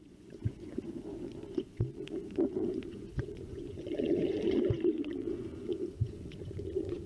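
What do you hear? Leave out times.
Muffled sound of seawater picked up by a camera submerged underwater: a low, swelling wash with many irregular clicks and knocks.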